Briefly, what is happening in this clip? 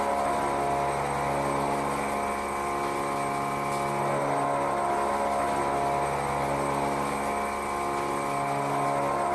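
CNC milling machine's disc-shaped milling cutter cutting into a steel block.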